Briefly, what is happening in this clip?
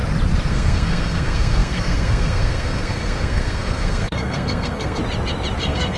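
Evening outdoor ambience.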